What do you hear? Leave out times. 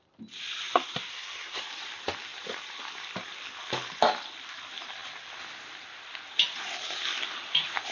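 Sliced beef heart frying in a hot cauldron.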